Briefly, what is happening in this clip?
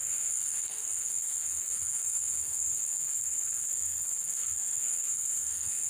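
Insect chorus, a steady high-pitched drone with no break or change.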